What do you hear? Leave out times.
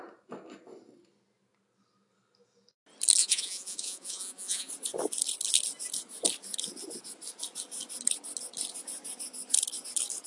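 Metal scraper blade scraping softened, stripper-bubbled paint off an angle grinder's gear housing.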